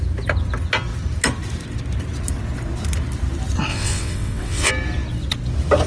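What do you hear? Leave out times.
Scattered metal clicks and clinks as rear disc brake pads are seated in the caliper bracket and the caliper is handled over them.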